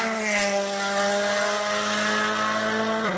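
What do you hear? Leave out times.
Toyota Yaris Hybrid WRC rally car's turbocharged 1.6-litre four-cylinder engine at full throttle.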